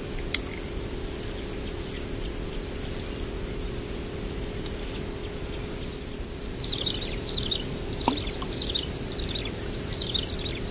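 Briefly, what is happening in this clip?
Insects droning steadily at a high pitch in the riverside grass.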